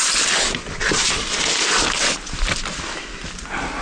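Rustling and scuffing from climbers moving about on rock with their clothing and gear, coming in a few noisy swells with short scrapes between.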